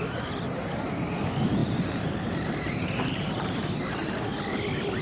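Radio-controlled race cars running on an asphalt track, their motors whining in several rising and falling pitch sweeps as they speed past, over a steady hiss.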